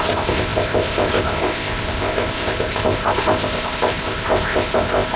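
Newborn kittens mewing: a steady run of short, thin squeaks, several a second, over a steady hiss.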